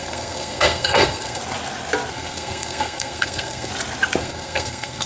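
Wooden spoon stirring minced chicken and pounded chilies in a stainless steel saucepan on the heat, with the meat sizzling steadily. Two sharp knocks, the spoon against the pot, come about half a second in.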